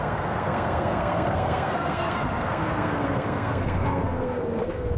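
A motor vehicle driving past: steady engine and tyre noise, its tone slowly falling in pitch toward the end.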